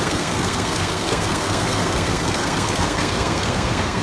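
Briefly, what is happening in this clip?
Steady rushing noise of surf and sea breeze at a beachfront, under a faint low hum.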